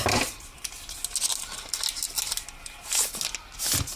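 Foil wrapper of a Panini trading-card pack crinkling and tearing as it is opened, loudest just after the start, with more crinkling bursts as the cards are pulled out of it.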